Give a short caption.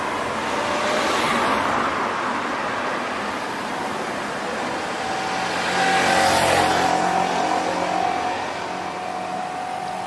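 Road traffic.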